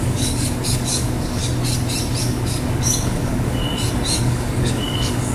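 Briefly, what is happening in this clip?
A stationary double-deck electric passenger train hums steadily at the platform. Small birds chirp irregularly.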